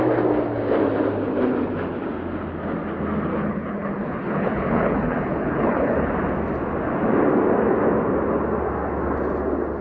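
Airbus A400M Atlas's four turboprop engines on a low, close pass: a propeller drone falls in pitch as the aircraft goes by, then a broad, steady engine rumble carries on and swells again as it flies off.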